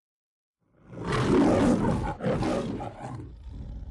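The MGM logo's lion roar: a recorded lion roaring twice, starting about a second in, the first roar loudest and the second weaker and trailing off.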